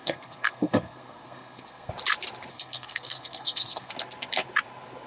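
Foil-wrapped trading card packs handled and stacked on a desk: a few light taps, then a run of soft crinkly clicks from a little under halfway in.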